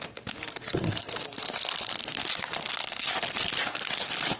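A trading card pack's wrapper being torn open and crinkled by hand: a dense, rapid crackling that builds about a second in and lasts about four seconds.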